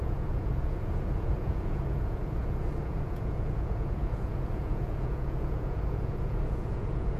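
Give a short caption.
Kenworth semi truck running at highway speed, heard from inside the cab: a steady low drone of engine and road noise.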